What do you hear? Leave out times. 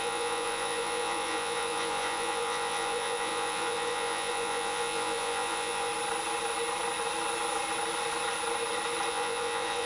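Small drill press motor running steadily at high speed while a fine bit drills small bolt holes in a cast iron cover plate.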